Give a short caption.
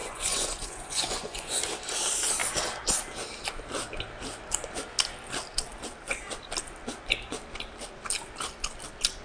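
Close-miked chewing and crunching of a flaky, sesame-rimmed pastry, a dense run of small crisp crackles.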